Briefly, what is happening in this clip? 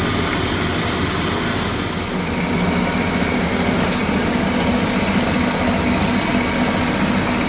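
Electric machinery running with a steady hum made of several steady tones.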